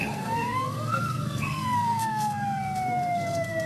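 Ambulance siren wailing in one slow cycle: it rises to a peak about a second in, slides slowly down for about three seconds, then starts to rise again at the end, over a low rumble.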